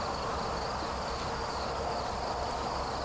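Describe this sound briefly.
Steady chirring of insects such as crickets over a low rumble.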